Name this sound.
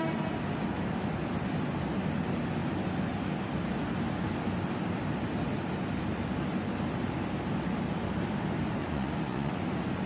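train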